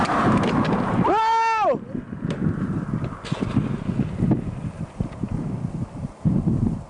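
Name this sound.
wind noise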